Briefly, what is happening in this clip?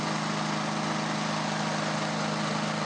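Walk-behind lawn mower's small engine, converted to run on propane, running steadily at idle.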